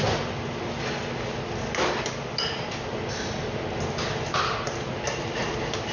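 Stainless steel mixing bowl knocked and scraped as guacamole is emptied out of it: a few sharp knocks, each leaving a brief metallic ring.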